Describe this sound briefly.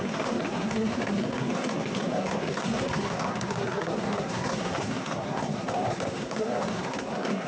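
Passenger train running at speed, heard from inside the carriage: a steady rumble with constant rattling and clattering and a low steady hum underneath.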